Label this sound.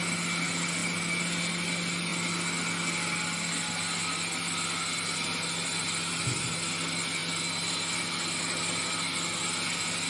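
flour mill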